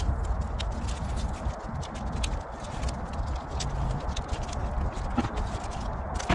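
Light taps and clicks of gloved hands pressing foam gasket tape around the speaker cutout of an MDF subwoofer box, over a steady low rumble, with one sharper click near the end.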